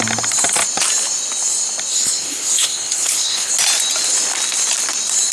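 Night forest insect chorus, a steady high-pitched buzzing trill, with scattered sharp snaps and rustles as branches and twigs are handled. A short falling voice sound comes right at the start.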